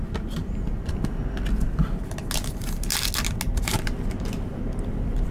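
The wrapper of a 2023 Topps Chrome Platinum trading-card pack crinkling and tearing as it is opened by hand. Scattered light crackles give way to a cluster of louder crinkling between about two and a half and four seconds in.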